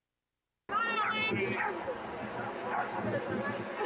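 A second of dead silence, then high-pitched voices shouting and calling out, the first a sharp cry that glides up and down, followed by shorter calls and chatter.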